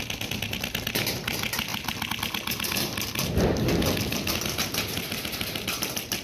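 Airsoft rifle firing a long, fast, even string of shots, heard as a rapid clatter of sharp clicks.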